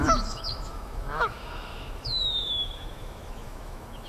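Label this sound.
goose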